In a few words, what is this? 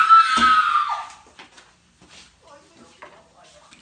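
scream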